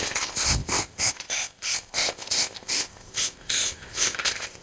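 Aerosol spray-paint can sprayed in short, quick bursts of hiss, about three a second, touching up fresh welds on steel.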